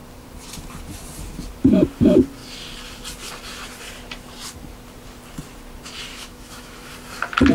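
Pages of an old paper booklet being handled and turned, with light papery rustles. About one and a half seconds in come two short, loud sounds half a second apart that rise and fall in pitch, and another like them near the end.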